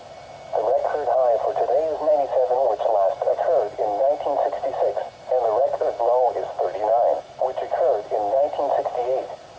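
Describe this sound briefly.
Computer-voiced NOAA Weather Radio broadcast speech from a Midland weather radio's small speaker, read in short phrases with brief pauses between them, thin and narrow in tone.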